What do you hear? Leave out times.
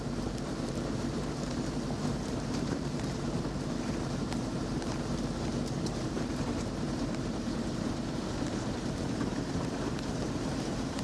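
Inside a vehicle's cabin on a gravel road: the engine hums steadily under constant tyre and road noise.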